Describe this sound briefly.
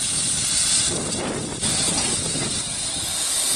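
Steam hissing loudly from GWR 2884 class 2-8-0 No. 3802 standing at the platform, with wind buffeting the microphone.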